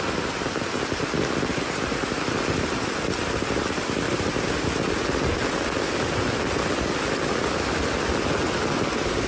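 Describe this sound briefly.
Heavy rain falling steadily in a continuous dense hiss.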